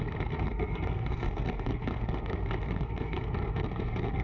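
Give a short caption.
TEM2 diesel shunting locomotive under way, its diesel engine running with a loud, steady drone that does not change.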